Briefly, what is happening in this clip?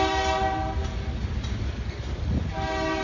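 Double-stack intermodal train's well cars rolling past with a steady rumble and clicking of wheels over rail joints.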